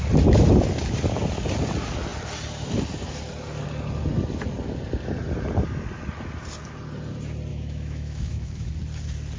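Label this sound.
engine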